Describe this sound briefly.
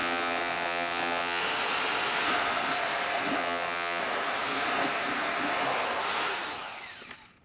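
Corded angle grinder with a wire wheel, its guard removed, running steadily against the cylinders of a cast-iron Mopar 400 engine block, scouring corrosion off the bores and the stuck piston tops; the wheel's pitch and scraping shift as it is pressed into the metal.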